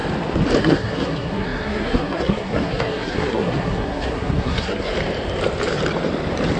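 Wind rumbling on the microphone. Over it come rustling and a few small clicks from a backpack being rummaged through by gloved hands, the sharpest about half a second in.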